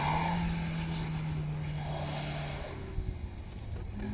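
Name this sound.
car engine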